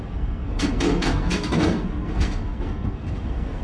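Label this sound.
cabin door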